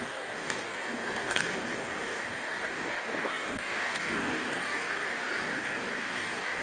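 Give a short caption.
Mountain stream water rushing and gurgling over rocks in a steady flow.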